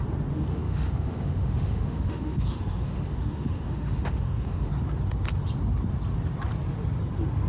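A bird calling a series of short, high-pitched notes, each rising then falling, about eight of them over some five seconds, over a steady low rumble. A single brief thump sounds about two and a half seconds in.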